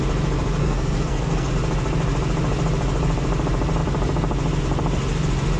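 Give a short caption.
Helicopter in flight: steady engine and rotor noise that does not change.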